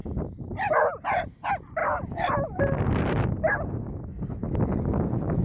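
A dog barking in short excited bursts: one bark at the start, a quick run of about six barks, roughly three a second, between a half and two and a half seconds in, and a last bark about three and a half seconds in.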